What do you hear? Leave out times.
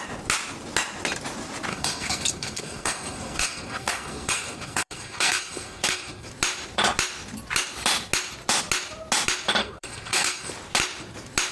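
Hand hammer striking red-hot leaf spring steel on a steel post anvil, forging a butcher knife blade.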